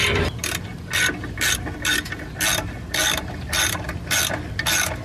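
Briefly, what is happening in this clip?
Hand ratchet wrench clicking in quick strokes while exhaust bolts are tightened.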